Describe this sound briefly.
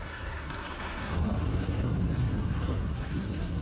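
Wind buffeting a GoPro's microphone as a skier picks up speed, with skis hissing and scraping over groomed snow.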